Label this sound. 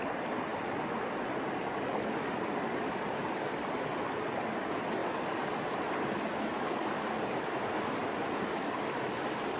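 river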